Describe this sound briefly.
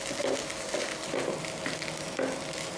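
Fried rice with diced bell peppers sizzling in a nonstick frying pan while being stirred and tossed with wooden chopsticks and a wooden spatula, the utensils clicking and scraping against the pan.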